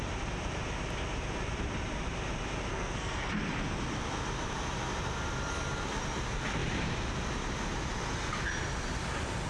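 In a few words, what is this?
ship engine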